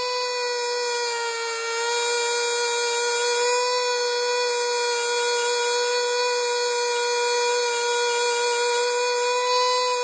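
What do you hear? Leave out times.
Handheld rotary tool spinning a small sanding/polishing bit against the gun's body to smooth a rough cut: a steady high whine.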